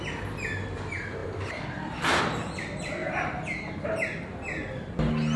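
Birds chirping in quick repeated calls, about three a second, with a single loud, sudden noise about two seconds in. Near the end the chirping gives way to a steady low hum.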